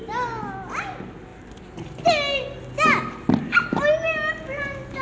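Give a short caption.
Young children calling out and exclaiming in short, high-pitched bursts of wordless voice.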